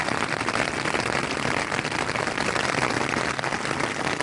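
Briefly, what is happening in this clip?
Heavy rain drumming on a tarp flysheet, heard from underneath it.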